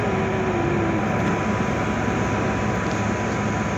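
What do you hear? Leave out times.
Steady low drone of a vessel's diesel engines and machinery.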